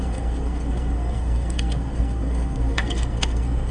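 A few faint clicks and light taps of a plastic lens being worked into a nylon safety-glasses frame by hand, over a steady low hum.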